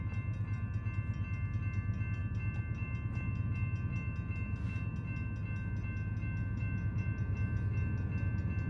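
Low, steady rumble of an approaching BNSF diesel freight train, with several steady high-pitched tones held over it.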